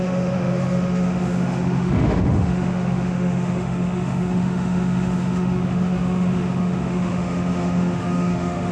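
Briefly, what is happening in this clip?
Claas tractor engine and its PTO-driven Özen İş Kobra forage chopper running steadily under load while chopping grass and blowing it into a trailer, a constant droning hum.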